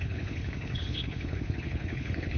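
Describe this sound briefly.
Outdoor street ambience.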